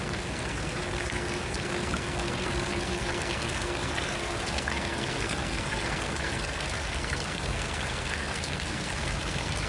Stawy Jana, Górna, Łódź, Polska - Olechówka river